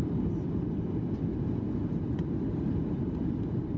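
Steady, loud low rumble of a Boeing 737 airliner's jet engines and rushing air, heard from inside the cabin during the climb just after takeoff.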